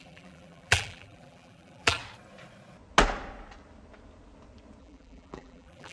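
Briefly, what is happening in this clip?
Hatchet splitting wood on a log chopping block.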